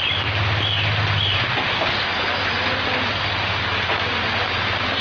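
Steady rain falling on foliage, with a few short bird chirps in the first second and a half and a low steady hum, strongest early on.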